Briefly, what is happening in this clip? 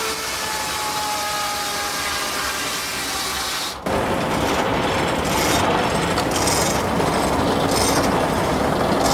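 Large circular sawmill head saw cutting through a log on a carriage: steady mechanical noise with a faint whine that shifts in pitch.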